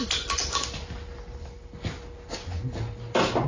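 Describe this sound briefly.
Two runs of quick metallic clicking from the head of a Kwik-Way portable valve seat cutter being adjusted by hand, each run preceded by a short faint chirp.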